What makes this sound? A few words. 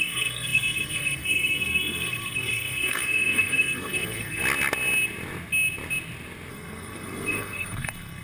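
motorcycle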